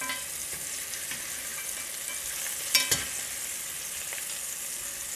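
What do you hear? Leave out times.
Flour-dusted meatballs sizzling gently in a frying pan over a low flame, with four clinks of a utensil against the pan as they are turned.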